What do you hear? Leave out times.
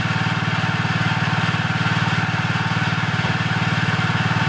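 Small gasoline engine of a wheeled mini skid-steer loader running steadily at idle.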